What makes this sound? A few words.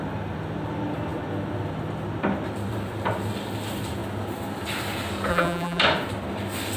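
kitchen utensils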